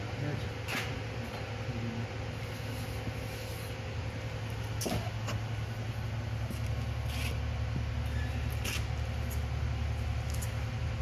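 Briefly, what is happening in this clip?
Steady low room hum with a few short, sharp knocks.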